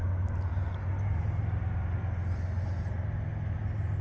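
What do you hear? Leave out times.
Diesel locomotive engine running with a steady low rumble as the train creeps along at walking pace.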